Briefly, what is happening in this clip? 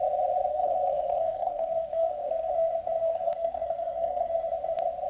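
Morse code (CW) signals from many stations received on an Icom IC-7600 transceiver: a crowd of overlapping keyed beeping tones pitched around 600–700 Hz heard through a 200 Hz filter.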